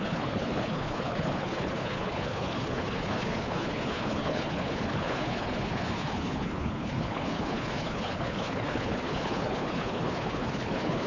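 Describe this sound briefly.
Barnafoss waterfall's torrent, the Hvítá river gushing through the lava, a steady rush of white water.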